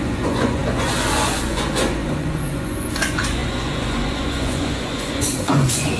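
TX-4060S-T screen printing press for tall items working: a steady low hum with scattered mechanical clicks and knocks as the screen frame and squeegee head move. There is a short hiss about a second in, and a sharper knock near the end.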